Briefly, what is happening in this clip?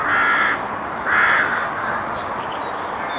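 Rooks cawing: about a dozen short, harsh caws at irregular intervals, some in quick pairs, over a steady background hiss.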